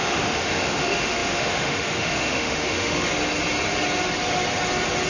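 A Xintech CNC wood router running, giving a loud, steady machine whir with a few faint held tones in it. The level stays even throughout.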